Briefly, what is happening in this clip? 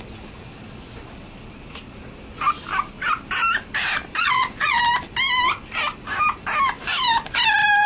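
Four-week-old bulldog puppy whimpering and whining in high, thin cries.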